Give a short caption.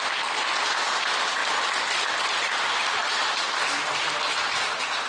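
Guests applauding, many hands clapping.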